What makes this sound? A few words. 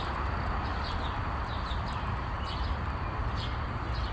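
footsteps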